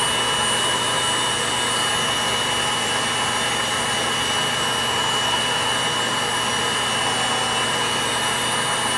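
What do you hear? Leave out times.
Electric podiatry nail drill with a rotary burr running steadily, a constant high whine over a rushing hiss, as it grinds thickened toenails down to thin and smooth them.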